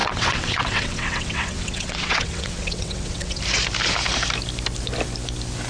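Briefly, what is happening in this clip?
Water trickling and splashing irregularly from a small fountain, over a steady low hum.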